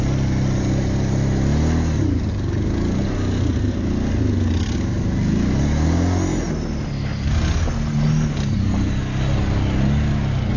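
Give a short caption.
Quad bike (ATV) engine under load, revving up and falling back repeatedly as the throttle is worked over bumpy dirt trail.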